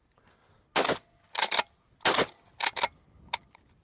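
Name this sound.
shotgun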